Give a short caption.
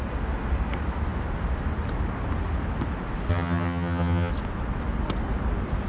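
Tennis balls struck by rackets and bouncing on a hard court: a few sharp pops.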